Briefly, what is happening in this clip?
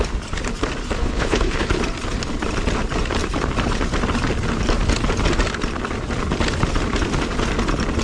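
Mountain bike riding down a rough, rocky trail: wind noise on the camera microphone over tyre roar, with many small knocks and rattles from the bike on the rocks.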